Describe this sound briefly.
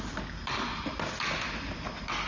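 Automatic top-surface labelling machine running.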